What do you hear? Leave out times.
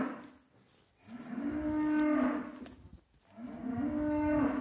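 A young bull mooing again and again.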